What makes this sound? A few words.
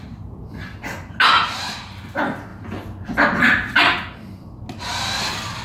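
dog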